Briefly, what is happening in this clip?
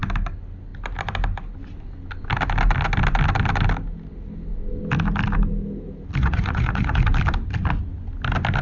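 Fast typing on an AEON Gaming Striker 75% mechanical keyboard with mixed switches: Outemu Silent Peach linears, Durock Medium Tactiles and TTC Flame Red linears.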